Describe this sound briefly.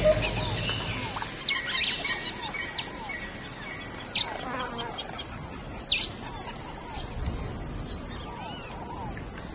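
Wild birds calling in riverside bushland, several sharp chirps standing out, over a steady high-pitched insect drone.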